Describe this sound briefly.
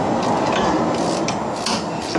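Hand wrench working the brake caliper bolts on a car's front wheel.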